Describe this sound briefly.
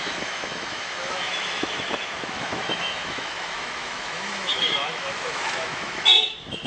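Busy market-street traffic.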